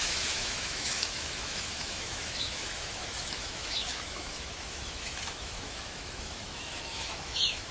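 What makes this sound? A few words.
ambient soundtrack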